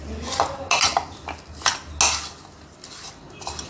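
Metal spoon stirring sliced potato peels in a ceramic bowl, clinking and scraping against the bowl in irregular knocks, the loudest a little after two seconds in.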